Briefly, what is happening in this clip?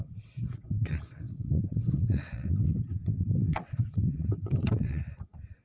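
A trevally being lifted from a landing net at the side of a wooden canoe: water splashing and dripping, with a couple of sharp knocks against the hull late on, over a steady low rumble.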